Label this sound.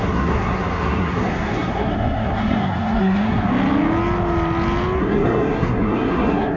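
car engine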